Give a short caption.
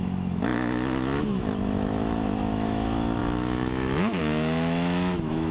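Yamaha YZ250F four-stroke single-cylinder dirt bike engine revving hard and easing off over and over, its pitch climbing in repeated rising sweeps as it accelerates through the gears, with a few sharp knocks.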